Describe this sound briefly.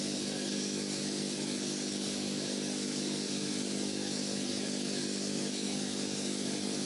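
Steady low hum under a constant hiss.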